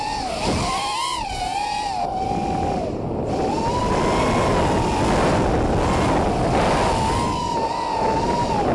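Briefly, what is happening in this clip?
FPV racing quadcopter's brushless motors and propellers whining, the pitch rising and falling constantly with throttle, heard through the onboard camera's microphone over heavy wind rush.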